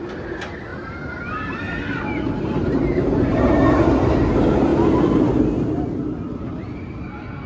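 A Banshee inverted roller coaster train (Bolliger & Mabillard) passes close overhead: its rumble swells to a peak about halfway through and then fades. Riders scream early on and again near the end.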